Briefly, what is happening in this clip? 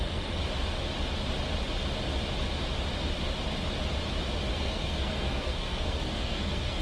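Steady noise inside an Airbus A320 flight deck on approach: a constant rush of air and engine noise, heaviest in the low rumble, with a few faint steady tones and no change in level.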